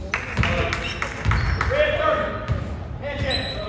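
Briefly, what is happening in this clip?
Basketball game sounds in a gym: a ball bouncing on the hardwood court, with voices of players and spectators calling and talking throughout, echoing in the hall.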